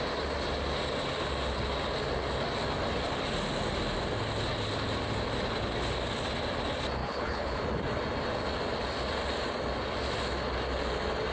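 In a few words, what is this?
blowtorch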